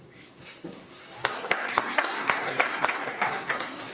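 A small crowd applauding. Quiet at first, then a dense run of hand claps sets in about one and a half seconds in and keeps going.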